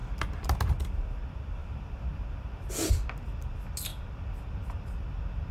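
Computer keyboard typing: a quick run of keystrokes about half a second in, entering a stock ticker, then a louder thump with a short rush of noise about three seconds in, and a few faint clicks after.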